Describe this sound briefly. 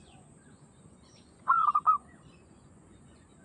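Zebra dove calling.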